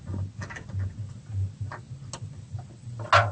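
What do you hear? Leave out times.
Light metallic clicks and ticks of hand wrenches tightening the mirror's mounting nut on the truck's sheet-metal fender.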